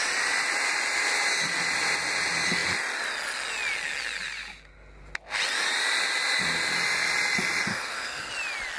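Electric drill boring holes through a plastic washing-machine tub, in two runs: each time the motor whines up to speed, runs steadily for a few seconds and winds down. A sharp click sounds between the two runs.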